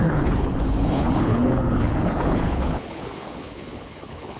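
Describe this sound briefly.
Jet ski engine running, its pitch rising and falling as the throttle is worked.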